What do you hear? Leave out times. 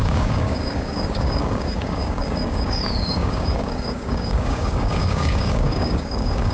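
Wind buffeting the microphone and road rumble while riding an e-bike along a paved road.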